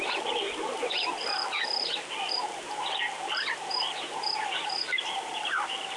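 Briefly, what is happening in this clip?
Chorus of wild birds calling.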